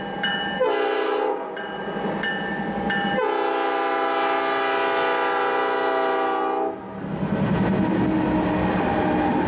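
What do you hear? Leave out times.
Diesel locomotive horn sounding the grade-crossing pattern: two long blasts, a short one and a final long one.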